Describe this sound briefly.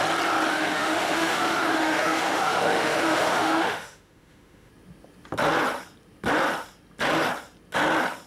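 Immersion (stick) blender motor run in short on-off pulses.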